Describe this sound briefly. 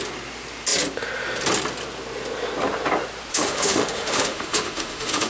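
Plastic model-kit runners clattering and scraping against each other as they are shuffled through by hand.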